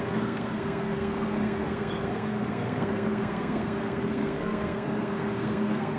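A steady mechanical hum with two even tones, unchanging throughout. Faint, short high chirps repeat over it, most often in the second half.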